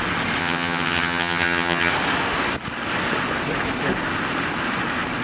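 Strong thunderstorm wind rushing steadily and buffeting the microphone, with one brief dip about two and a half seconds in.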